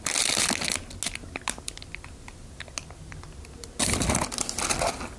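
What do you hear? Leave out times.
McDonald's paper burger wrapper crinkling and tearing as it is handled and opened by hand.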